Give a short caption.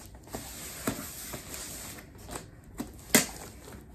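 A shipping package being forced open with a pen used to pierce and rip the tape and packaging: irregular scraping, tearing and crinkling, broken by sharp clicks and knocks.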